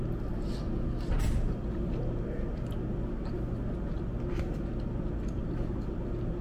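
Steady low room hum with scattered light clicks, and one louder knock about a second in.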